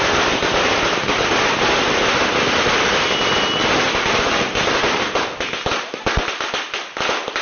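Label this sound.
firecracker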